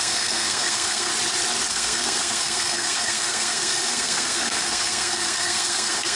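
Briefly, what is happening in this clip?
Water running steadily as a full, even hiss.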